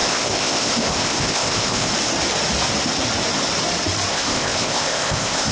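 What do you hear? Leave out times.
Water splashing and churning steadily as swimmers sprint freestyle, kicking and stroking hard.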